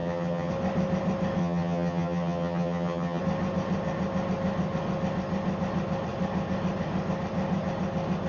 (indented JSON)
{
  "title": "Gare de Tunis, Rue Ali Darghouth, Tunis, Tunisie - Tunis Gare Barcelone",
  "date": "2017-06-17 15:00:00",
  "description": "Tunis\nGare Barcelone\nAmbiance",
  "latitude": "36.80",
  "longitude": "10.18",
  "altitude": "8",
  "timezone": "Africa/Tunis"
}